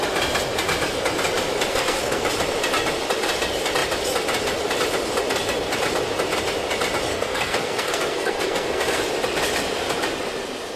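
Freight train of open-top wagons rolling past: a steady rumble of wheels on rails with clickety-clack over the rail joints. It fades away near the end as the last wagon passes.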